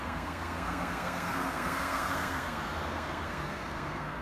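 A motor vehicle passing by: a low engine hum with tyre and road noise that swells to a peak about two seconds in and then fades.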